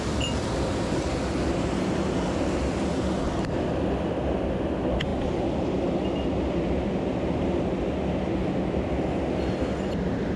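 Mountain headwater stream rushing over boulders close by: a loud, steady, deep rush of water, with one faint click about four and a half seconds in.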